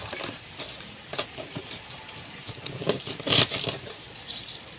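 Dried red chile pods crackling and rustling as they are torn open by hand and their seeds and veins pulled out: irregular dry crackles, with a few louder ones about three seconds in.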